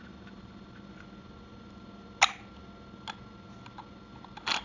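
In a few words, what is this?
motor parts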